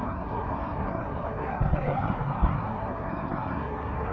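Outdoor background noise with a low rumble and a louder rumbling stretch about two seconds in, plus two faint short bird chirps.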